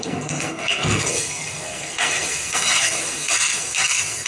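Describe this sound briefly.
Chopped onions sizzling as they fry in hot oil in a steel kadai.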